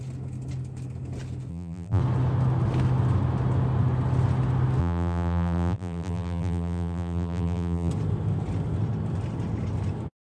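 Bus engine and road noise heard from inside the passenger cabin: a steady low drone with a constant hum. It grows louder about two seconds in, drops back a little past the middle, and cuts off abruptly near the end.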